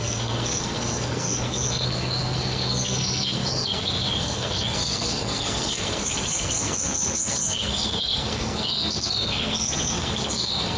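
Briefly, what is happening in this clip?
Several small birds singing and calling at once: overlapping high chirps, whistled notes and quick trills of repeated notes.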